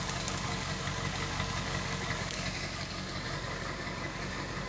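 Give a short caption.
Ford 7.3L Powerstroke V8 turbo diesel idling steadily.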